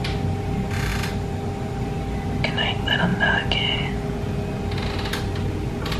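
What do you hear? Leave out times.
Soft whispering over a steady low hum in a quiet room.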